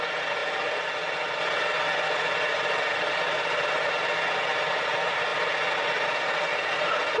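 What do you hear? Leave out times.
Hand-held hair dryer running steadily: a loud blowing hiss with a motor whine.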